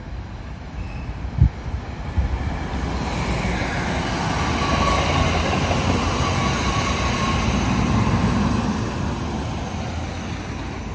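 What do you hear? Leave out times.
Commuter train passing on the tracks at speed.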